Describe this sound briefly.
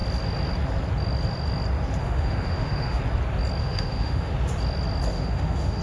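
Low steady rumble of a large ship's engines moving slowly across the harbour.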